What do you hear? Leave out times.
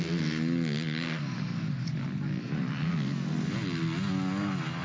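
Yamaha YZ250F 250cc four-stroke single-cylinder motocross engines under hard throttle. The pitch climbs and drops again and again as the riders rev, shift and chop the throttle on the dirt track.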